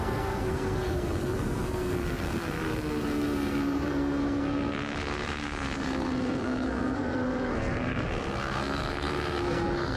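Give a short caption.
Kawasaki Ninja 300's parallel-twin engine heard onboard at race pace.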